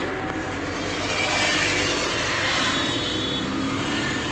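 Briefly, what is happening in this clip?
A car heard from inside its cabin while being driven: a steady mix of engine, road and wind noise.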